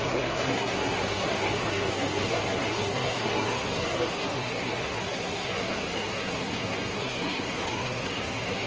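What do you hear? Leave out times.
Industrial breadcrumb production line running: a steady, dense machinery noise of motors and crushing equipment, with no clear rhythm or pauses.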